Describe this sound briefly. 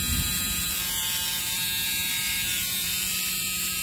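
Corded permanent-makeup machine pen buzzing steadily as its needle works pigment into an eyebrow, with a few soft knocks now and then.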